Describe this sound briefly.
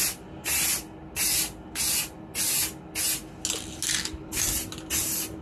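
Sandpaper rubbed by hand over the steel blade and handle of old scissors in fast back-and-forth strokes.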